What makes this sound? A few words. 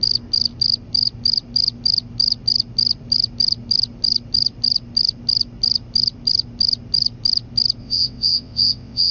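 cricket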